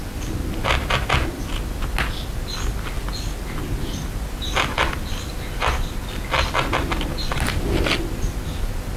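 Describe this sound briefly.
Felting needle stabbing wool into a foam pad: sharp clicking jabs in short bursts with pauses between them.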